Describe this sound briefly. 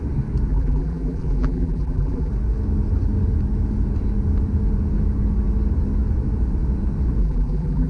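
Inside the cabin of a Boeing 737 MAX taxiing: a steady low rumble with a steady hum from the CFM LEAP-1B engines at taxi power. Two short tones.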